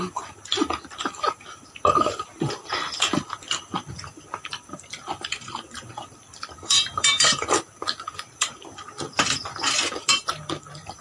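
Eating sounds: chewing and lip-smacking, with irregular clinks of steel spoons against a steel plate of chicken curry.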